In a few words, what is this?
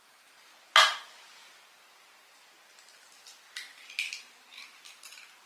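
egg cracking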